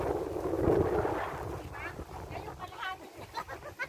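Wind buffeting the phone's microphone for about the first two seconds, then a voice talking.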